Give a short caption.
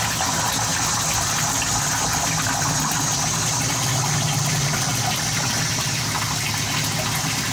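Water pouring steadily into a cichlid pond, splashing and churning the surface.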